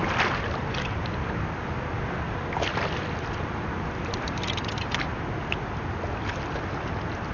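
Steady wind and water noise on an open boat, with a hooked blue catfish splashing at the surface just after the start and again about two and a half seconds in. A quick run of sharp clicks comes near the middle.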